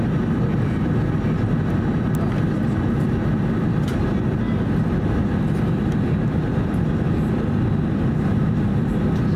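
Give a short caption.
Steady low rumble of engine and airflow noise in the passenger cabin of an Airbus A320-214 airliner, with faint scattered ticks.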